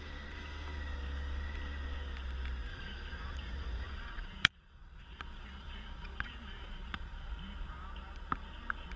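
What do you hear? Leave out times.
Motorcycle engine running at low speed over wet roads, with a steady low hum, a haze of noise and scattered clicks.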